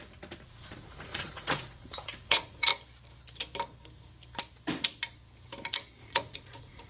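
Irregular light metal clicks and clinks as steel tooling is handled and set down at a valve-seat cutting machine, over a steady low hum.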